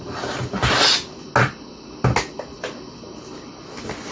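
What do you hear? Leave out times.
Hollow plastic action figures (Hasbro Mega Mighties) knocking and thudding on a plastic tabletop during play: a handful of sharp, separate knocks, with rustling between them.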